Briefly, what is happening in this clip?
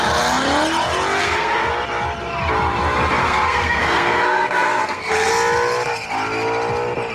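Ford Mustangs drifting: engines revving hard, their pitch rising and falling over and over, with the tyres squealing and skidding as they spin.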